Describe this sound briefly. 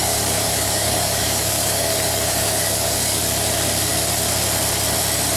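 Continuous noise of power tools at work on a steam locomotive, a dense hiss over a steady mechanical hum.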